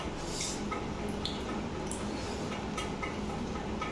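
Wet, squishy eating sounds: fingers mixing rice and chicken curry on a steel plate, with many short smacking clicks, over a steady low hum.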